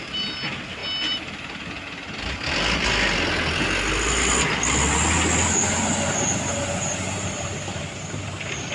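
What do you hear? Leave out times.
Diesel dump truck engines running at low speed on a muddy track.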